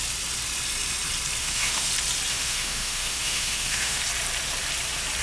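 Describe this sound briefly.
Bathroom faucet running a steady stream into the sink, splashing over fingers that scrub a small plastic mouse scroll wheel under it. The hiss of the water is even and unbroken.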